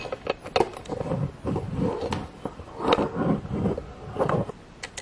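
Camera handling noise: hoodie fabric rubbing against the microphone, with scattered clicks and knocks as the camera on its tripod is carried and set down.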